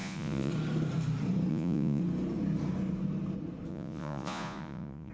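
An engine running with a low hum that grows louder for a couple of seconds and then fades, as from a motor vehicle going by.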